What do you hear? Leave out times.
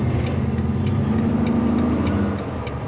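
A forklift's reversing alarm beeping steadily, joined by a loud rushing hiss that dies away. After a cut, a tractor-trailer's diesel engine running steadily under way, heard from inside the cab.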